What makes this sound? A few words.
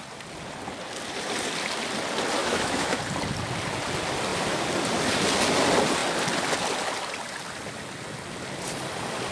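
ocean waves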